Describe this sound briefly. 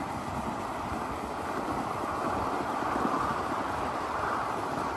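A 1/8-scale ride-on train running along the track.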